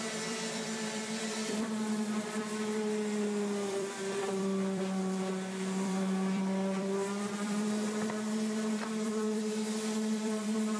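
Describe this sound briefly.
Corded electric sander running on a countertop surface being sanded for refinishing.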